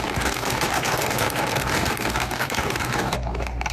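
Foil-lined chip bag crinkling rapidly as it is shaken by hand to mix the water and soap inside, stopping a little over three seconds in.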